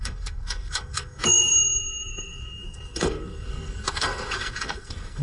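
Dash mini toaster oven's wind-up timer ticking about four times a second, then its bell dinging once about a second in and ringing on for a couple of seconds: the timer has run out and the bake is done. A click and a clunk follow near the end as the oven door is opened.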